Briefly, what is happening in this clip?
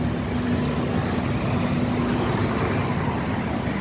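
Street traffic.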